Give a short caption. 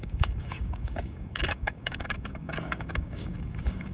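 Screwdriver clicking and scraping against a small metal exhaust muffler's end cap as its screws are turned in.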